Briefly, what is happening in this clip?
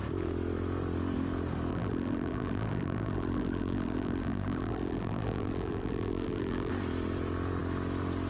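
Honda TRX450ER ATV's single-cylinder four-stroke engine running steadily at trail speed, its pitch rising and falling slightly with the throttle, with rattling and scraping from the machine over the rough dirt track.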